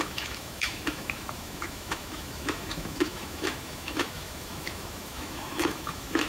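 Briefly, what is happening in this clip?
Close-up chewing of crisp mango slices.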